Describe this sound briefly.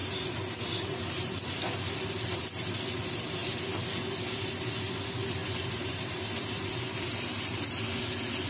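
Chopped onions sizzling steadily in hot oil in a kadai, stirred with a steel spatula that clicks and scrapes against the pan now and then.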